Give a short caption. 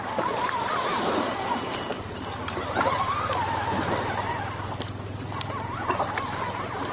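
RC rock crawler's electric motor and gears whining, the pitch rising and falling with the throttle as it crawls over gravel, with short clicks of stones under the tyres.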